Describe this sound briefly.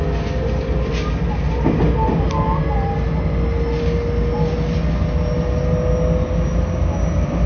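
Interior running noise of a JR West 225-100 series electric train: a steady low rumble of wheels on rail, with a motor whine that climbs slowly in pitch as the train gathers speed.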